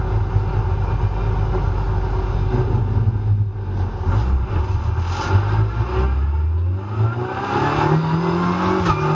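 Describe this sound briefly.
Onboard sound of a Renault Clio Cup race car's turbocharged four-cylinder engine, heard from inside the cabin.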